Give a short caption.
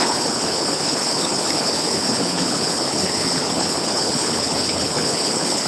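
Chorus of field insects singing, a steady high-pitched trill that never breaks, with a few faint clicks.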